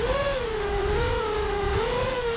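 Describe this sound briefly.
Brushless motors and propellers of a mini FPV racing quadcopter, heard from its onboard camera: a steady whine whose pitch rises and falls over and over with the throttle, over a low rush of wind on the microphone.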